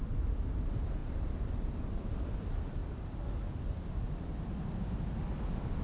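Wind buffeting the microphone in a heavy, gusty rumble, over a steady rush of open-sea waves.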